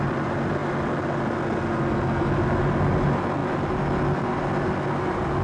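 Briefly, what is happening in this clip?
Twin 1,200 hp Mercury engines of an MTI 48 offshore powerboat running steadily at high speed, about 133 mph, a constant engine drone mixed with rushing wind and water.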